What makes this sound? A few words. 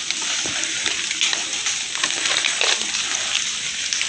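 deer call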